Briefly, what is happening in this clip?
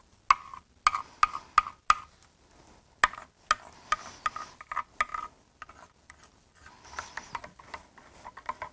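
Glue, water and food colouring being worked together by hand in a clear bowl: irregular, fairly quiet wet clicks and squelches with short pauses between strokes.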